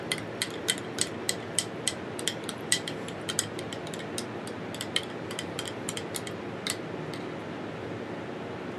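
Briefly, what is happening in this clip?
A metal spoon clicking and scraping against a glass jar while scooping out cheese dip.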